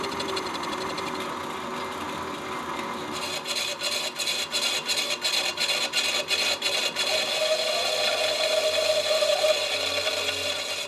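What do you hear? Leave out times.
Metal lathe running while a turning tool faces a spinning 3D-printed plastic part.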